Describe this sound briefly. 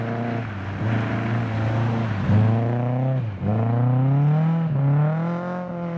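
Historic Lancia Fulvia coupé rally car's V4 engine revving hard through a snowy bend.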